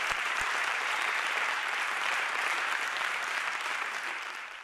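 Audience applauding steadily, with two low thumps about half a second in; the applause fades away in the last second and cuts off.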